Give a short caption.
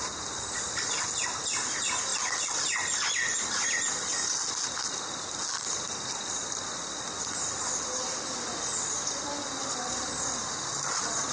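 Insects chirping steadily outdoors, a continuous high-pitched chorus.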